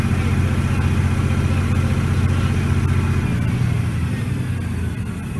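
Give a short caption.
Detroit Diesel Series 60 11.1-litre inline-six turbo diesel held at raised revs.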